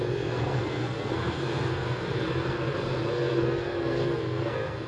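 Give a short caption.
A field of dirt late model race cars with V8 engines running hard around a dirt oval.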